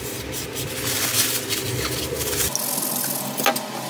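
A cloth rubbing over the copper contact plate of an MSI RTX 3070 Ventus 2X heatsink, wiping off old thermal paste. Then one sharp knock, about three and a half seconds in.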